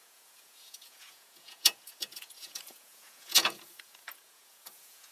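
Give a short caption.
A kitten's teeth and claws knocking and scraping on a weathered wooden post and glass pane: a few sharp clicks.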